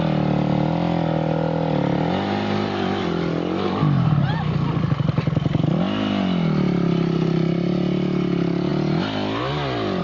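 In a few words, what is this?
dirt bike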